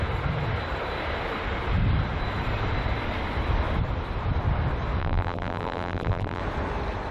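A consist of Pacific National 81 class diesel-electric locomotives, each with an EMD 16-645 V16 engine, rumbling past with a deep, steady engine throb and a thin high whine above it.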